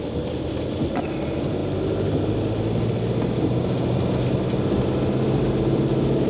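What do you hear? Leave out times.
Motorhome engine running steadily, heard from inside the cab, over the hiss of tyres on a wet road and rain.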